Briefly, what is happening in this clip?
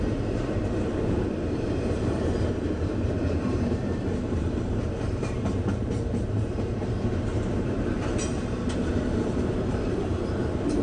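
CSX double-stack intermodal freight train passing: a steady rumble of steel wheels on rail, with light scattered clicking as the cars roll by.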